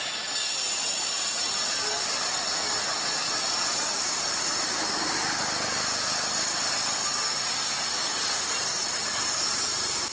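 Busy street traffic noise with a steady high-pitched whine over it and people's voices faintly mixed in. The level drops suddenly near the end.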